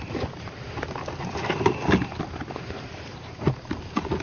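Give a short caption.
Knives and leather sheaths being handled in a plastic tool box: scattered knocks and rattles.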